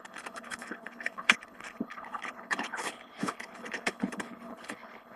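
A plastic pod hideout being handled and set into a pet cage: scattered light clicks, taps and scrapes of plastic against the cage and bedding, over a faint steady hum.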